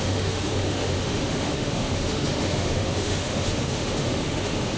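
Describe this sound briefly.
Inside the cabin of a 2007 NABI 60-BRT articulated bus, its Cummins Westport ISL G natural-gas engine and Allison B500R automatic transmission running under way, with steady road and cabin noise.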